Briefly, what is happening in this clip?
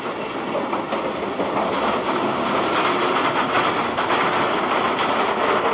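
B&M wing coaster train running the course at speed: a loud, steady rush of wheels on the steel track and wind.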